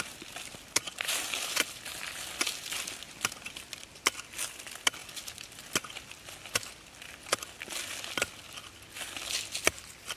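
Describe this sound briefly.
Small hand pick chopping into loose soil.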